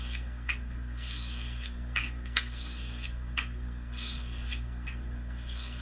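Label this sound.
knife sharpening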